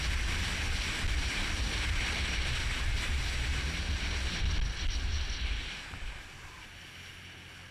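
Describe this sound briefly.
Sea-Doo jet ski running under way, a steady engine drone mixed with wind buffeting the microphone and water rushing and spraying against the hull.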